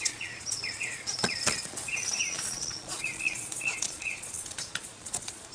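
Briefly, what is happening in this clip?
Scattered light clicks and taps of a small flat-blade screwdriver and fingers working the plastic retaining clip off the locking rod behind a Toyota 4Runner's interior door handle.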